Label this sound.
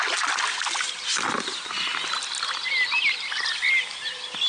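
splashing water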